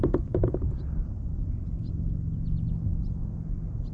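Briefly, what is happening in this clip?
A kayak drifting on calm water: faint drips and light ticks over a low steady rumble.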